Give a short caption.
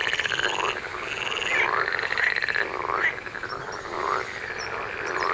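Aquarium water bubbling and dripping over a steady low hum.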